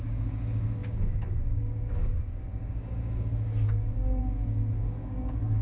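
CAT 320 hydraulic excavator working, heard from inside its cab: a steady low diesel drone with tones above it that shift as the boom and bucket move through the dig. There are a few light clicks and knocks along the way.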